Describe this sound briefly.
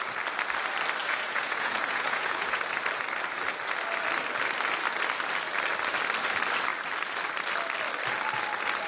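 A large audience applauding steadily and densely in a long ovation.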